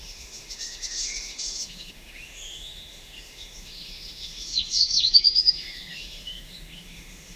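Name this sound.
bird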